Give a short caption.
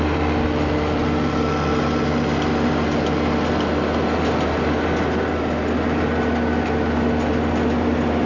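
The AGCO Sisu six-cylinder diesel engine of a 2009 Gleaner A66 combine running steadily, heard up close.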